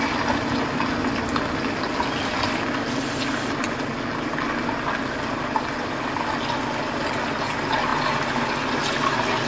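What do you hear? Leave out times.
Heavy articulated truck reversing slowly: its diesel engine runs steadily at low revs, with a wet hiss from the tyres rolling over slushy ground.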